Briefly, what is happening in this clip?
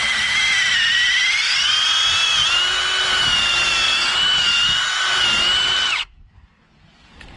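Cordless drill boring through a steel hinge strap's bolt hole into a wooden door cross member.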